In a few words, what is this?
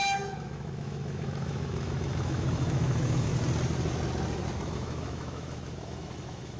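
train horn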